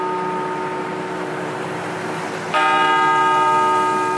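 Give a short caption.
A clock tower's single bell striking the hour for nine o'clock.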